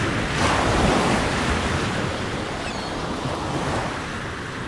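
Ocean surf washing, one wave swelling about a second in and then slowly easing off.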